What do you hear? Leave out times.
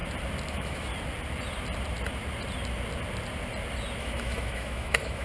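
Steady hum and low rumble of road traffic from a nearby main road.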